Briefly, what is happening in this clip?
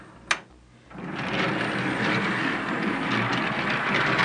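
Wooden toy train cars clicking and knocking on a wooden tabletop as they are handled and joined by their magnet couplings.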